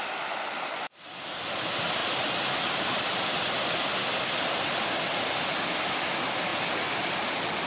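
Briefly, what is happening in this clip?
Rushing white water of river rapids and a waterfall, a steady dense rush of water, broken by three short sudden dropouts where the shots change.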